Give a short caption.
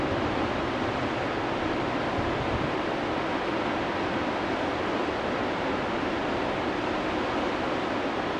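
Whitewater rapids of a river wave, a steady rushing roar of churning water with no change in level.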